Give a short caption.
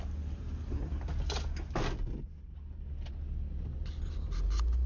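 Nitehawk street sweeper truck's engine running steadily with a deep low drone and scattered light clicks and knocks.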